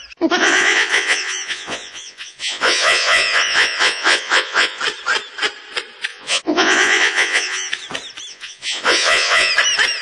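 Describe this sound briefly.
High-pitched laughter in long bouts of rapid pulses.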